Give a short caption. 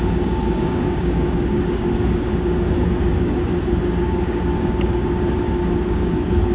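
Semboku 5000 series electric train running, heard from inside the cab: a steady low rumble from the wheels and track with a constant electric motor hum.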